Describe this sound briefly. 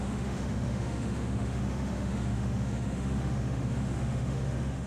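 A boat's engine running with a steady low hum, over a constant rush of wind and water. The hum's tone changes abruptly a few times.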